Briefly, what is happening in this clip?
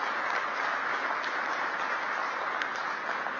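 Audience applauding.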